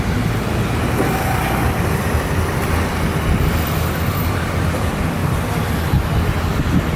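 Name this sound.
jet engine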